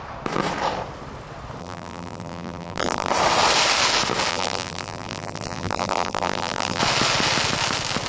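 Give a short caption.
Crossette fan firework firing: a rapid run of sharp cracks and pops as its comets shoot up and split into crossettes.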